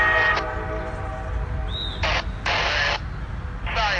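A CSX SD40-3 locomotive's horn sounds a steady multi-note chord that cuts off about half a second in, over the low rumble of the slow-moving train. Later come a short chirp and two brief bursts of hiss.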